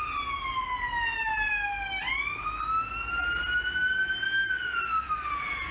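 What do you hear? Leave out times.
Emergency vehicle siren sounding a slow wail. Each cycle jumps up, climbs.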